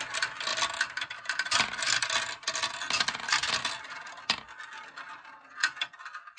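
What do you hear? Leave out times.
Marbles rolling and rattling through a Kumon Kumikumi Slope plastic marble run: a continuous rolling rumble from the spiral funnel, dotted with many small clicks as they knock against the plastic pieces.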